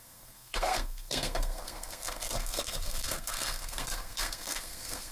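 Clear plastic shrink wrap being torn off a Panini Select UFC trading-card hobby box and crumpled in the hands. It starts with a sharp rip about half a second in, then crackles and crinkles continuously.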